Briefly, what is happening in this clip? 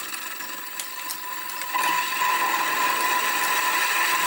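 Sieg SX2P mini mill's four-flute end mill milling the mounting face of a Stuart S50 steam engine cylinder, a steady whine with grinding cutting noise.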